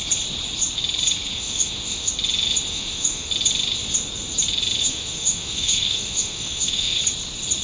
Soundscapes > Nature
Very loud insects (mostly cicadas but I think some other things are audible, including some flies buzzing by) in Tsitsikamma South Africa. Recorded with Clippy EM272s on 18 January 2025.